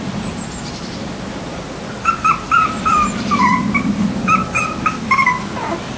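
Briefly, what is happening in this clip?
Five-week-old Bolonka Zwetna puppy whimpering and yipping.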